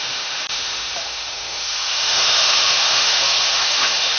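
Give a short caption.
Spices frying in hot oil in a metal karahi, with a metal ladle stirring and knocking against the pan in sharp clicks.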